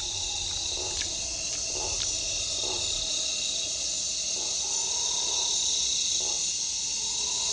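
Steady chorus of night insects: a continuous high-pitched chirring that holds an even level throughout, with a second, higher band above it.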